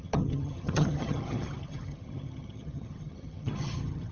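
Wind rumbling on the microphone as a small jon boat is paddled by hand, with two sharp knocks in the first second and the noise rising suddenly near the end.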